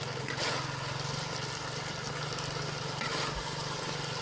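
A steady low motor-like hum under a light hiss, with two sharp clicks, one about half a second in and a louder one about three seconds in.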